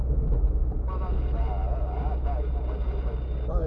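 Steady low rumble of a car driving, heard from inside the cabin. Indistinct talking sits over it from about a second in until shortly before the end.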